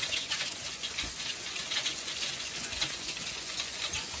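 Heavy hail, some stones over an inch across, pelting a garden: a dense, steady clatter of countless small impacts.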